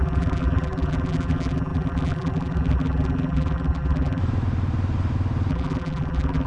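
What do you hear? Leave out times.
Allis-Chalmers 200 tractor's diesel engine running steadily under load as it drives a New Idea square baler.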